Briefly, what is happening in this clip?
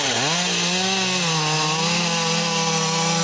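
Two-stroke top-handle chainsaw cutting through a felled pine trunk, its engine running continuously with the pitch repeatedly dipping and rising as the chain loads up in the wood and frees again.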